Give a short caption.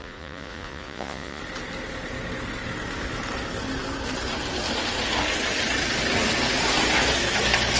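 Camper van driving past on a campsite road.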